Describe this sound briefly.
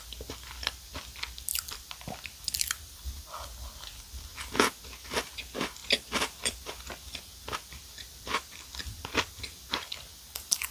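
Close-miked biting and chewing of a chocolate-coated mini chocolate muffin cupcake: an irregular run of crisp crunches and sharp clicks from the hard chocolate shell.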